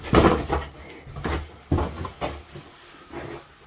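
Cardboard packaging being handled: a run of scrapes, rustles and knocks as an inner cardboard guitar box is pulled up out of its shipping carton, loudest about a third of a second in. A brief exclaimed "oh" comes near the middle.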